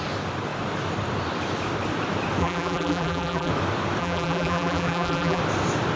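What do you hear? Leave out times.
Steady, loud background noise, an even hiss and rumble with no clear tone.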